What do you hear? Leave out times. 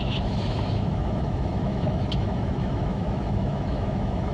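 Steady low rumble of a vehicle's engine and tyres heard from inside its cabin, with a few faint clicks.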